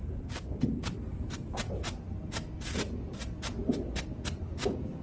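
Small ground firework on the pavement sputtering sparks and crackling, with sharp pops in an uneven run of about four a second.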